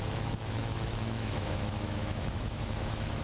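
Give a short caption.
Tarot quadcopter's four electric motors and propellers whirring steadily, heard up close from the onboard camera, with several held tones that shift slightly in pitch as the craft holds position.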